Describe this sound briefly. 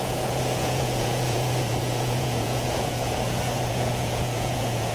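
Small fishing boat's motor running steadily at cruising speed, a constant low drone with water rushing along the hull.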